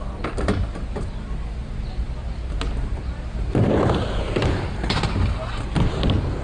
Norway, Oslo, skatebord, skatepark, binaural